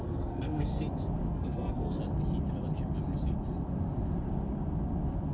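Steady road and tyre noise with a low drone, heard from inside the cabin of a Mercedes-Benz S350d saloon driving at a steady speed on a straight road.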